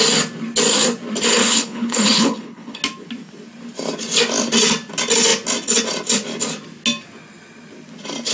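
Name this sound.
woodworking tool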